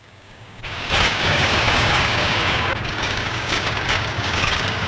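Linotype typesetting machine running: a dense mechanical clatter and rattle over a low rumble, fading in during the first second.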